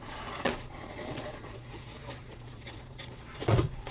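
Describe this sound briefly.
Cardboard toy box being handled: soft scraping of cardboard with three sharp taps and knocks.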